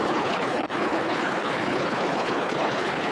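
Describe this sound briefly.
Shallow stream rushing and splashing over moss-covered rocks in small rapids.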